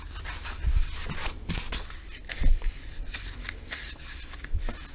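Pages of a large art book being turned by hand: paper rustling and flapping, with a few soft thumps as the pages land, the loudest a little past the middle.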